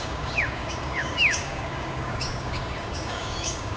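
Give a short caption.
Bird-chorus nature ambience: many small birds chirping in short, high, falling notes.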